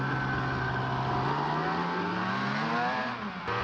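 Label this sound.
snowmobile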